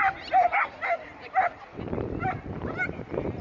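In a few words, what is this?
dog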